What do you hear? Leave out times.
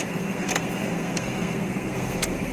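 Ford EcoSport engine starting and settling into idle, heard from inside the cabin, with a few light clicks.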